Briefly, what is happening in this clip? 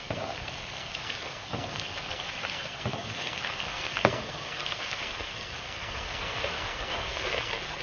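Slalom kayak paddle strokes.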